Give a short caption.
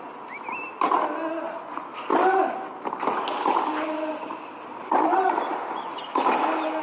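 A long baseline tennis rally on clay.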